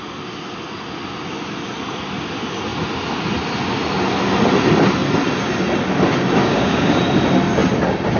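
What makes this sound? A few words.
passenger train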